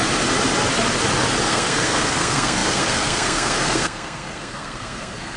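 Stream water pouring from a small waterfall and splashing loudly onto rocks and a bare foot held under it. About four seconds in it cuts to a quieter, steady rush of the stream spilling over low stone steps.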